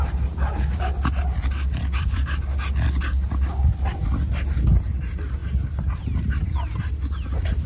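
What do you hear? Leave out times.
Dogs panting hard during rough play.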